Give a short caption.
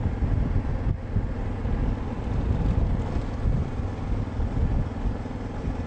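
Yamaha XT 660Z Ténéré's single-cylinder engine running steadily as the motorcycle is ridden at an easy pace on a dirt road.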